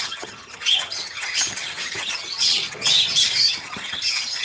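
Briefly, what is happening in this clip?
Lovebird chicks giving scattered high, squeaky calls as they are handled, with soft rustling and little clicks of hands and nest material between the calls.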